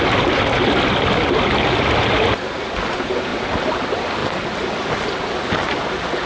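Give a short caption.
Creek water running steadily over rocks, an even rushing hiss.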